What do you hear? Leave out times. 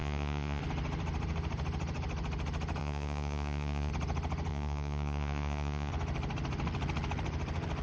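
Small helicopter running on the ground with its main rotor turning.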